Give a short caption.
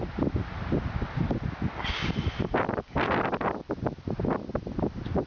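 Wind buffeting the microphone in loud, uneven gusts.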